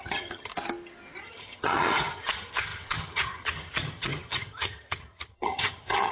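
Wooden pestle pounding sliced onion and chili in a clay mortar. Dull knocks come about three times a second, beginning about two seconds in.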